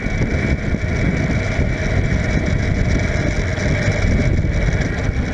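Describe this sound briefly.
Suzuki GSF600 Bandit's inline-four engine heard through heavy wind noise on the microphone while riding.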